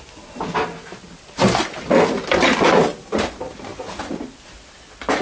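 Junk being shifted and knocked about while rummaging through a cluttered storeroom: a string of irregular knocks and clatters, the loudest about one and a half to two and a half seconds in and again just before the end.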